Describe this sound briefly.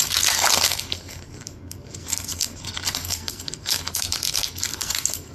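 Foil trading-card pack wrapper being torn open and crinkled in the hands.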